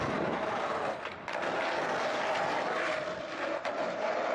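Skateboard wheels rolling over rough asphalt and paving, a steady rough rumble, with one sharp knock about one and a half seconds in.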